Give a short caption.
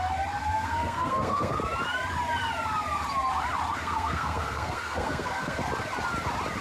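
Vehicle siren wailing.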